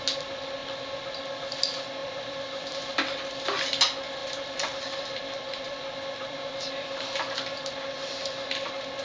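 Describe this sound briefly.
Clear plastic dialysis tubing lines rustling and clicking now and then as they are handled.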